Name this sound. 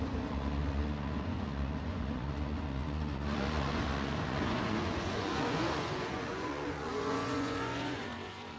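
race car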